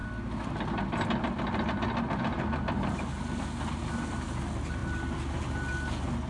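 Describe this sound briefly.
Deere 75D compact excavator's diesel engine running steadily while the boom, arm and bucket are worked and the upper structure swings, with a few sharp knocks.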